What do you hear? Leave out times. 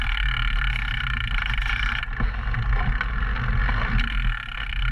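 Mountain bike running down a rough dirt downhill trail, heard through the bike's action cameras: a constant wind rumble on the microphones, with frequent clicks and knocks as the bike rattles over the ground.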